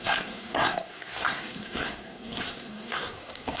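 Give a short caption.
Footsteps on a dirt forest path, with a steady run of small clicks and low thumps from walking with a handheld camera.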